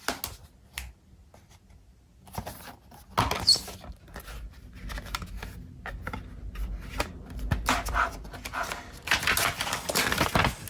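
A plastic DVD case being handled and opened: a few light clicks, a sharp snap about three seconds in, then paper and plastic rustling near the end as the folded booklet is pulled out.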